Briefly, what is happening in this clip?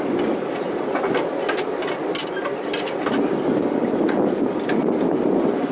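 Unpacking a cardboard box of metal grill parts: cardboard flaps and plastic wrapping rustling.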